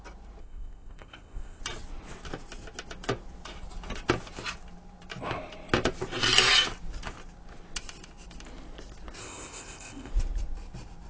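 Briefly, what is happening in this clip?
Hands rubbing and pressing a glued decking strip onto a plastic model deck section, with scattered light clicks and taps of the plastic part against the work surface.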